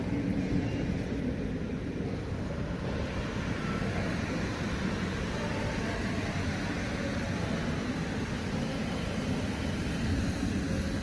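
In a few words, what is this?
passenger train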